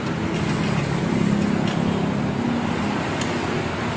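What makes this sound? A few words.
wind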